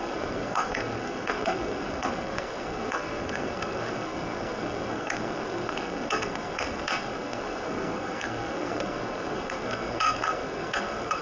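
Kitchen handling sounds as blocks of cream cheese are unwrapped and put into a mixing bowl: irregular sharp clicks and light taps, about twenty of them, over a steady faint hiss.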